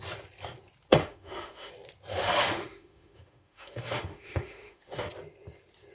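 Wet, sticky Brötchen dough being kneaded by hand in a glass bowl: irregular squishing and slapping strokes, with a sharp knock about a second in.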